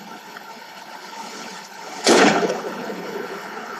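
A single shot from a Bergara Premier Highlander rifle in .300 Winchester Magnum fitted with a muzzle brake, sharp and loud a little over two seconds in, its report rolling away over about a second.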